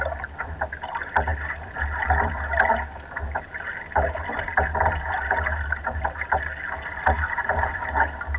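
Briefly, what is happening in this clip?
Choppy lake water lapping and splashing against the side of a wooden rowboat under way.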